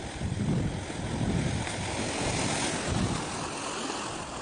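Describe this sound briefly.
Wind buffeting the microphone in irregular gusts, heard as a low rumble over a steady rushing noise.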